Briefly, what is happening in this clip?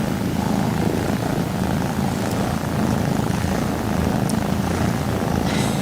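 Cats purring softly and steadily, close to the microphone, while a litter of kittens nurses from their mother.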